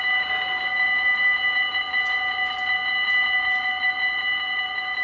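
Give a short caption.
Dutch level-crossing warning bells ringing steadily as the half-barriers lower, warning of an approaching train.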